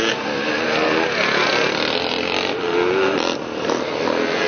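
Several vintage motocross motorcycles racing round a dirt track, their engines buzzing and revving up and down in pitch as they accelerate and shift.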